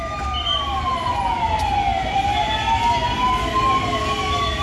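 Emergency vehicle siren wailing, its pitch sliding slowly down and back up, with a second, faster siren pattern of short falling sweeps repeating about three times a second. The sound breaks off sharply near the end.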